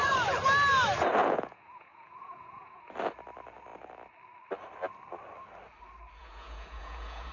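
Warbling radio interference, a run of rising-and-falling squeals, that cuts off about one and a half seconds in. A quiet stretch follows with a faint steady hum and a few soft knocks, and a low rumble swells near the end.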